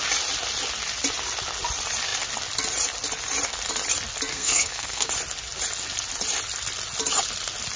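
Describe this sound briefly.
Chopped tomatoes and onions sizzling in hot oil in a metal kadai. A flat spatula stirs and scrapes them, with occasional light clinks against the pan.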